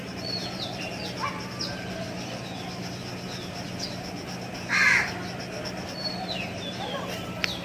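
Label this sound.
crow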